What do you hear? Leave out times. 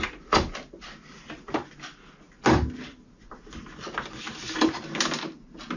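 Scattered clicks and knocks of a boiler's plastic control box and wiring being handled during installation.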